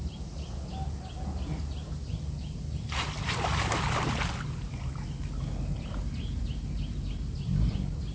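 Water splashing for about a second and a half, a few seconds in, as a collapsible mesh fish trap is hauled up through a pond. Behind it are a low rumble and a steady series of small high chirps, about two a second.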